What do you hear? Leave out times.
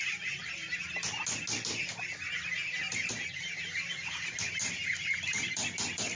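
A backyard flock of Muscovy ducks and ducklings: a dense, steady chorus of high peeping with scattered louder calls.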